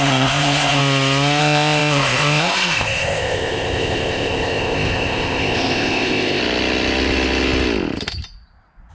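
Oleo-Mac GS 651 two-stroke chainsaw running at full throttle in a cut, its revs flaring briefly about two and a half seconds in as the cut finishes, then dropping to idle. The engine is switched off about seven and a half seconds in.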